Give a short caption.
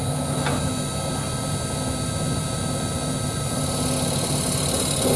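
Wood lathe running with a steady hum while a turning tool cuts the spinning spalted maple and mahogany bowl, a scraping, shaving sound.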